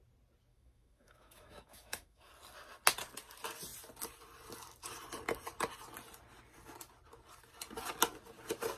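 Cardboard toy packaging being opened by hand: after a second and a half of near silence, irregular rustling, tearing and sharp clicks of card and plastic.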